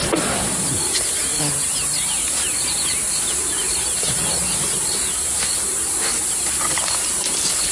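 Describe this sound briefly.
Muddy water splashing and sloshing in irregular bursts as a baby elephant rolls in a waterhole among adult elephants' legs.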